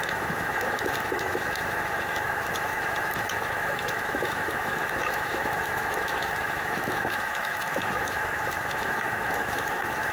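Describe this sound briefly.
Underwater ambience of a coral reef: a steady hiss with scattered sharp clicks and crackles.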